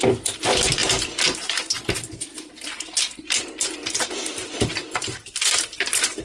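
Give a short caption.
Wet, sticky slime squelching, popping and crackling as hands press, squish and knead it on a plate, with many small irregular clicks.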